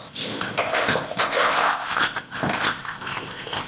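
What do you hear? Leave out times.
Packaging being handled: a black plastic tray slid out of a cardboard box and a braided charging cable pulled free of it, a run of irregular crinkles, scrapes and clicks.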